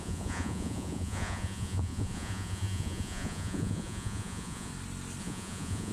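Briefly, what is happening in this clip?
Honda Splendor NXG 100 cc single-cylinder four-stroke motorcycle engine running on the move.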